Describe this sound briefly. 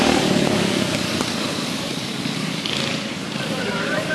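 A small engine, likely a go-kart's, running steadily under the indistinct voices of people talking, with a constant hiss over it all.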